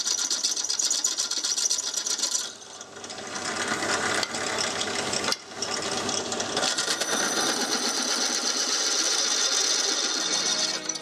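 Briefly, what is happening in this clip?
A drill press running with its bit cutting into the metal flange of a VW Jetta Mk1 front wheel hub, enlarging a bolt hole.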